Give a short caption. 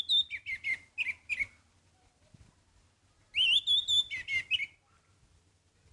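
Orange-headed thrush singing.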